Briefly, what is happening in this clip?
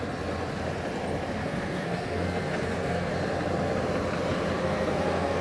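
Diesel engine of heavy earthmoving machinery running steadily under load, with dense mechanical noise over a low engine hum.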